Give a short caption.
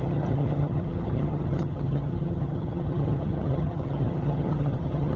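Steady running noise of a moving road vehicle: a continuous low engine and road hum at an even speed, with some wind noise.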